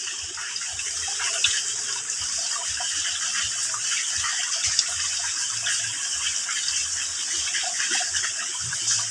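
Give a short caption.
Water dripping and trickling in many thin streams from a mossy rock overhang into a shallow pool: a steady, dense patter of small splashes.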